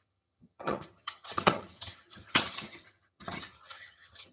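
A box being cut open with a pocket knife: irregular scraping and rustling of packaging, broken by a few sharp clicks.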